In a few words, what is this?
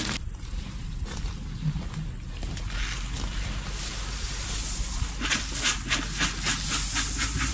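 dry leaves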